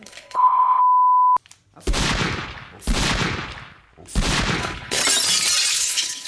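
A one-second steady beep, then three loud crashes about a second apart, each fading quickly, and a longer, hissier shattering crash.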